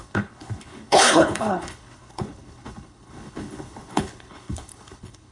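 Scissors cutting and a cardboard box being handled: scattered sharp snips, clicks and rustles. About one and a half seconds in comes a brief vocal sound, the loudest thing heard.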